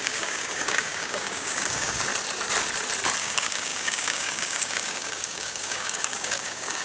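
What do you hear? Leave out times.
Wheelchair wheels rolling over a gravel path.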